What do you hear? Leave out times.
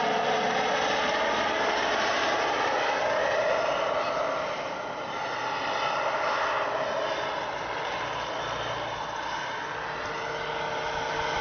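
Giant-scale turbine model AH-64 Apache helicopter in flight: the turbine whine and main rotor sound, its pitch sweeping up and down as it makes passes.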